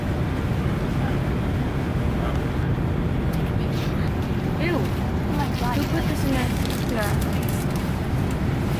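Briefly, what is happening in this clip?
Steady low rumble of an airliner cabin, the engine and air noise heard from a passenger seat, starting abruptly a moment in, with faint voices of passengers talking over it.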